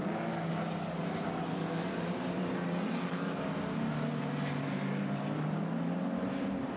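Several speedway stockcar engines racing together, their overlapping notes rising and falling in pitch as the cars speed up and back off around the dirt oval.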